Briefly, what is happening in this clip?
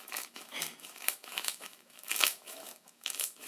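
Soft pink sequined slime being stretched, folded and squished between the hands, giving irregular short crackles and sticky pops.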